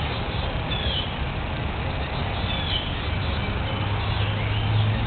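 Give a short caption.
Outdoor background noise: a steady low rumble with scattered short bird chirps.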